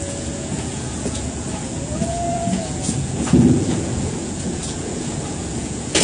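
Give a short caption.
Inside a passenger train carriage as it pulls slowly out of a station.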